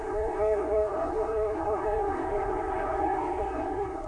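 Diesel locomotive air horn sounding one long blast, a chord of several steady notes, from CSX coal train N319 approaching with locomotive 203 leading; it starts suddenly and drops away after about four seconds.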